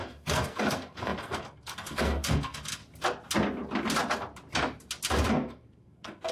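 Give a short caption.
Plastic crisper cover assembly of an LG refrigerator knocking and clicking against the fridge's plastic liner as it is fitted back into the cavity.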